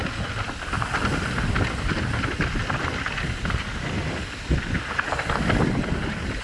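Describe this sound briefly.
Wind buffeting the microphone: a rough, rushing noise with a heavy low rumble and a few brief knocks.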